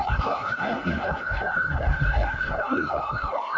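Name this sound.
ambulance siren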